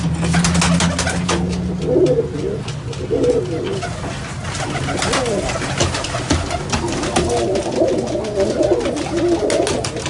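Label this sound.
pigeon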